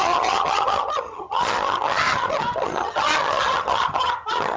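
Loud laughter from a group of men, in long fits broken by short pauses.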